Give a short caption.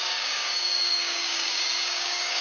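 Power tools working plywood: a table saw running and cutting sheet stock with a steady motor whine, and a cordless drill boring holes, with several sudden breaks between shots.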